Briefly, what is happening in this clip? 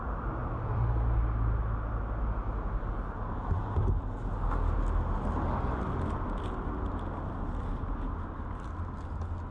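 Motorcycle and street traffic noise: a steady low rumble with a hiss that swells and fades at times.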